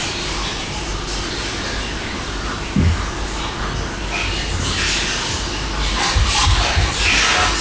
Poznan, Mateckiego Street - dish washing
dish washing, recorded from an other room.